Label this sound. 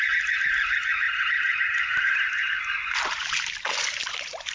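fishing reel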